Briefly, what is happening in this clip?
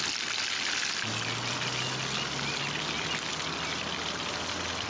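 Beef patties in bell pepper rings sizzling and spitting in hot oil in a frying pan over a wood fire.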